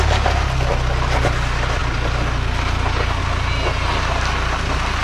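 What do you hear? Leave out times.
Mahindra Thar's diesel engine running at low speed as the jeep crawls over a rough dirt and rock trail.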